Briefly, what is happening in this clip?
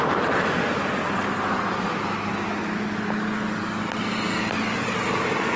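A car driving past on the road.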